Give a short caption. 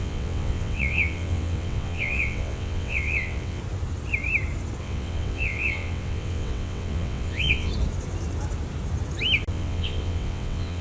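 Songbirds singing: a rapid trill of short repeated notes.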